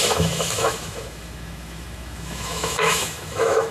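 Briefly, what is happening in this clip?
Wires and a metal alligator clip handled and clipped onto a terminal.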